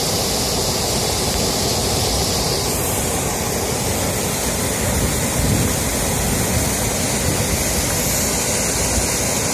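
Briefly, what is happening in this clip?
Water pouring over a wide, low rock ledge into a foaming pool: a steady, unbroken rushing of falling water.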